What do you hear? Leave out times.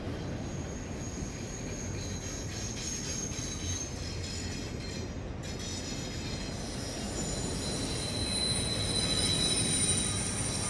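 CN freight train cars rolling past with a steady rumble, their wheels squealing in high thin tones that come and go in several stretches.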